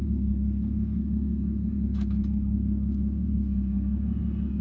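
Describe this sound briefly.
Alfa Romeo GTV's 3.0 V6 'Busso' through a custom stainless straight-through exhaust: idling steadily.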